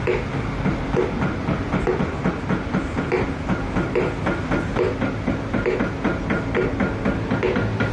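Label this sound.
mallet and chisel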